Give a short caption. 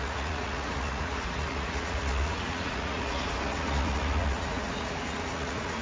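Coloured pencil scratching steadily across sketchbook paper as it shades.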